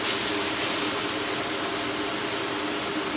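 A steady mechanical hum with a few low tones, even in level throughout, with light rustling of fabric as blankets are handled.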